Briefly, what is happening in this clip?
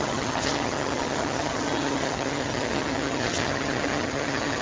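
Heavy construction machinery running steadily at a concrete pour, a deep even engine drone.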